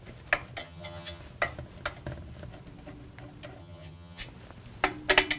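Hand nut driver turning out the 5/16 hex-head screws that hold the fan motor to the aluminium stator: scattered light metallic clicks and ticks, with a quick cluster of louder clicks near the end.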